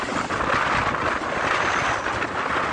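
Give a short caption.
Mumbai suburban local train running at speed, its wheels rumbling and rattling over the rails, heard from the open doorway.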